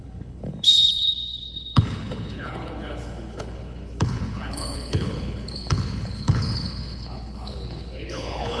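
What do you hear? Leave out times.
Basketball bouncing on a hardwood gym floor in a large echoing hall.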